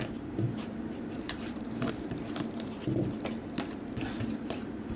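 Hard plastic card toploaders being handled, stacked and set down on the table: a string of light, irregular plastic clicks and taps.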